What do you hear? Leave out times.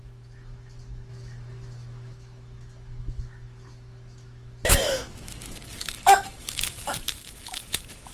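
A low steady hum.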